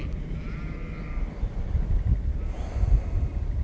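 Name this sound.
sheep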